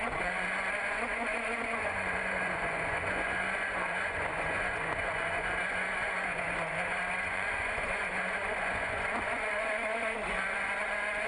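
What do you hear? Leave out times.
Vortex 125cc two-stroke engine of a KZ2 gearbox kart at racing speed, heard onboard.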